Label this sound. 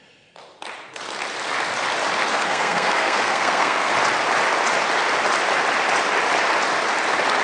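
applause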